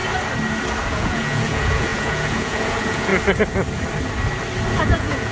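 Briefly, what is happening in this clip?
Motorboat engine running steadily, heard from inside the boat with rushing wind and water noise and a few sharp knocks.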